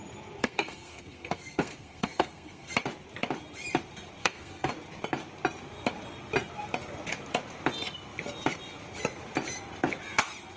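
Heavy butcher's cleaver chopping beef on a wooden log chopping block: a quick, uneven run of sharp chops, about two or three a second.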